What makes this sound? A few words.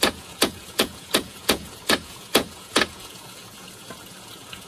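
tool strikes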